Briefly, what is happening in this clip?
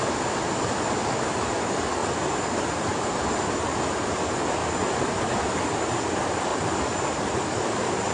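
Shallow, fast-flowing river rushing steadily over rocks.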